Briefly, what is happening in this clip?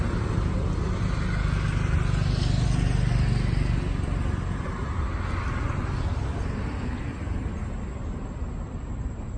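Motor vehicle engine noise passing by.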